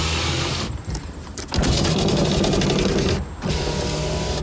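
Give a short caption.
A 1998 Nissan Altima's power window motors run the glass up and down several times, each run starting and stopping with a click. The windows are working normally.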